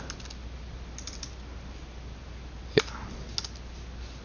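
Computer keyboard keystrokes, quiet and scattered: a quick run of three taps about a second in, then single taps, as digits of a number are typed.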